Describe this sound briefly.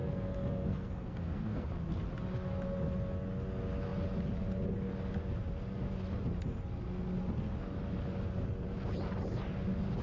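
Racing speedboat's engine running steadily at speed, heard from on board with wind on the microphone.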